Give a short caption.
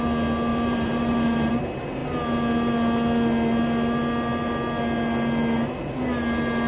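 CNC knife cutting machine's cutting head working through polyester fibre acoustic board.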